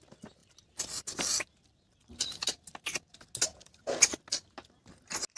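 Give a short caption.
Close eating sounds of cooked river snails being sucked out of their shells, in short irregular slurps with chewing in between.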